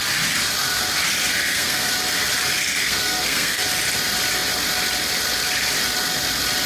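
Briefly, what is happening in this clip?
K'nex model roller coaster running: the small electric motors that drive its lift and station chain whir steadily with a thin whine.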